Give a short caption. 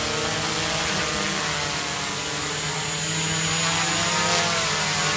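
Quadcopter hovering low: the steady hum of its four electric motors and spinning propellers, several pitches sounding together and wavering slightly up and down as the motor speeds change.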